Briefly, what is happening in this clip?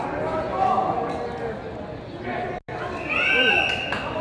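Indistinct voices talking.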